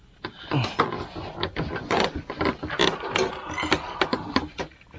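Irregular knocks, clicks and rustling close to the microphone, starting about half a second in: handling noise as a fishing line snagged on a sunken tree is pulled by hand over the side of a wooden boat.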